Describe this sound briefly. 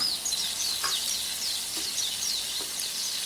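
Sliced chilies, garlic and shallots sizzling in hot oil in a wok, with a steady crackle of spattering oil that is loudest as they go in and eases a little as they are stirred. A wooden spatula scrapes the pan a few times.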